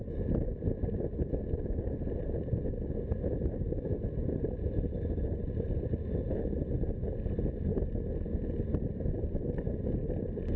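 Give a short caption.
Wind rumbling on the microphone of a bicycle-mounted camera at riding speed, with road noise from the tyres.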